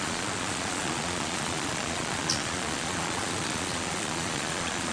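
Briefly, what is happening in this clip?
Steady outdoor rushing noise with no clear pattern, broken by three brief high chirps spread through it.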